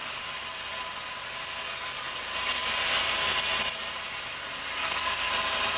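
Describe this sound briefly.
Sawmill machinery running steadily without cutting, a constant mechanical hum with a few held tones.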